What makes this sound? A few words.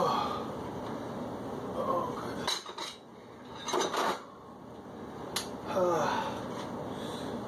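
exercise breathing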